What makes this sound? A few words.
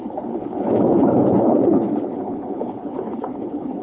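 underwater drone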